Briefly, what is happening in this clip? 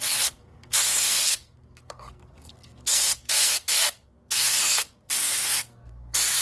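Compressed-air blow gun blasting dust and debris off a small engine's cylinder head and cooling fins. It comes in a quick series of about seventeen short hissing bursts.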